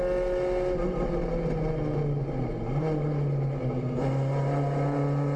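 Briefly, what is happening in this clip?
A VW Rabbit GTI race car's inline-four engine at full throttle, heard from inside the stripped cabin. It climbs in pitch through the gears.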